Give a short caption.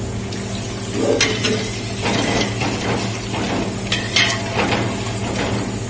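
Metal spoon stirring a hot liquid in a stainless steel saucepan, scraping and clinking against the pan several times, over a steady low hum.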